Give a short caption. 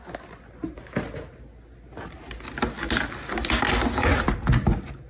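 Packaged snacks being handled in a cardboard box: rustling of cardboard and packaging with sharp clicks and knocks.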